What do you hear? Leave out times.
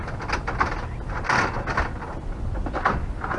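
Irregular short scraping and sliding sounds, several in a row, from hands-on work taking apart an RV awning's metal rail and fabric.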